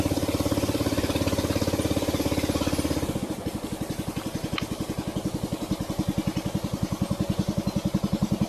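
Small boat's engine running steadily with a fast, even putter as the boat motors along, the beat becoming more distinct and slightly quieter about three seconds in.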